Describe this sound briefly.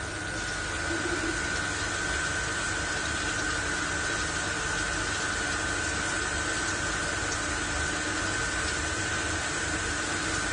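Hanwha XP12S CNC Swiss-type lathe running: a steady machine hum and rushing hiss.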